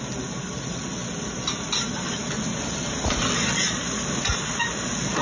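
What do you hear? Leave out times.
Chicken and broccoli sizzling in a stainless steel sauté pan on a gas burner, with a spoon stirring and scraping in the pan.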